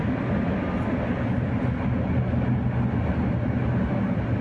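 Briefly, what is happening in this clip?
Tatra T3R.PLF tram running on its rails.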